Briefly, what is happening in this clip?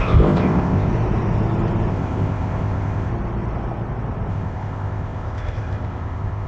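Steady road noise of a car driving on a city street: low engine and tyre rumble.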